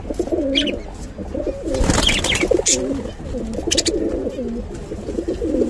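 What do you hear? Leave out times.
Domestic pigeons cooing continuously, several birds overlapping, with occasional short high chirps from budgerigars.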